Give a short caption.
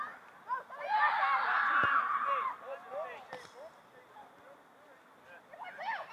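Several voices shouting and calling at once across an open field, in bursts.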